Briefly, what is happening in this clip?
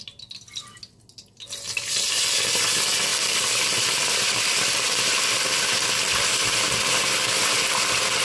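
Whole spices (cinnamon sticks, star anise, cardamom pods) and bay leaves frying in hot oil in a pot, a steady sizzle with a spoon stirring now and then.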